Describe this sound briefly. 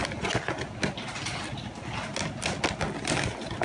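Gift wrapping paper crinkling and rustling as wrapped parcels are handled, in irregular crisp crackles.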